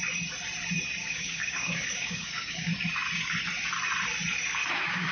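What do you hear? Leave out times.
Leg of mutton deep-frying in hot oil in a wok.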